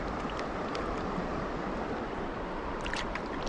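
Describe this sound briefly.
Stream water rushing steadily around the wader.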